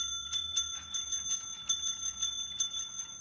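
A dog pawing a desk service bell, ringing it over and over in quick dings, about four to five a second. The ringing stops just before the end.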